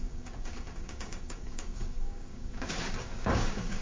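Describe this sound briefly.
Hurried rummaging for belongings: a few faint clicks.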